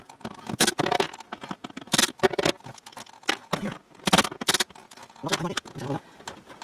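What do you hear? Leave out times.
Irregular clicks, clinks and knocks of hand tools being handled and set down while taking out the screws of a car's glove box, with no power tool running.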